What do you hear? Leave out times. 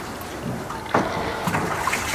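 Water trickling and splashing in a metal tub as a brown bear dips its head into it.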